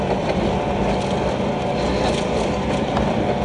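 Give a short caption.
Car engine running steadily with road noise as the car drives along a gravel track, heard from inside the cabin.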